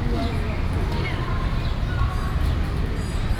Wenzhou Park, Taoyuan Dist. - in the Park
Children's play area, Croquet, birds sound, traffic sound